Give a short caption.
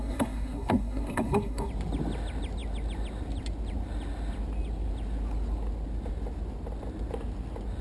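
Paddling a plastic sit-on-top kayak: water sloshing around the paddle and hull.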